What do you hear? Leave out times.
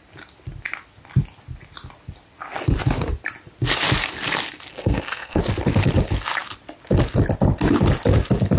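Paper tissue being crumpled and handled close to the microphone.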